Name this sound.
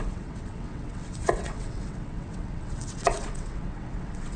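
kitchen knife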